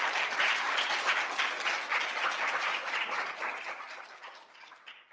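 Audience applauding: a dense run of many hands clapping that fades over the last couple of seconds and then cuts off abruptly.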